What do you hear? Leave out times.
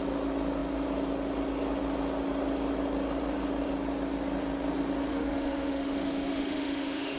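Electric 6N80 rice mill running steadily while milling paddy.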